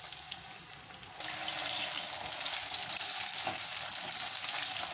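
Potato sticks frying in hot oil in a karahi, a steady crackling sizzle. It turns suddenly louder and denser about a second in, once the full batch of potatoes is in the oil and being stirred with a wooden spatula.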